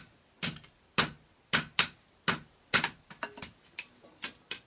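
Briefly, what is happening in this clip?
Hand hammer blows on a red-hot steel axe head on an anvil, some landing on a handled punch held against the hot steel; several blows leave a bright metallic ring.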